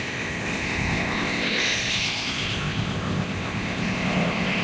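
A motor vehicle engine running steadily, a low hum under a hissy wash of noise. It grows a little louder over the first second and then holds level.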